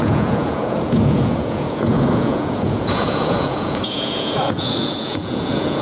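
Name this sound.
basketball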